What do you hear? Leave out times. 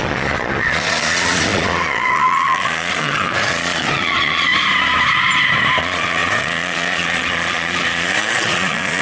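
LS-swapped box Chevy's V8 revving up and down again and again during a smoky burnout and donuts, with the rear tyres squealing as they spin.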